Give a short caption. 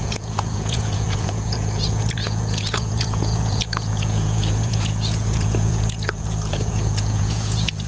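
Close-up chewing with wet lip smacks and many short mouth clicks as someone eats spicy pork offal salad with fresh herbs, over a steady low hum.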